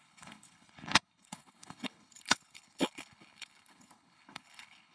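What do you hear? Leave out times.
Metal chain leash rattling and clicking as its clasp is handled and clipped onto a small dog's collar. Scattered small jingles, with two sharp clicks.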